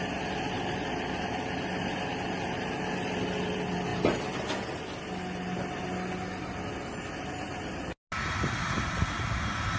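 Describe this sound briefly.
Farm tractor engine running steadily while it pulls a large seed drill across a field.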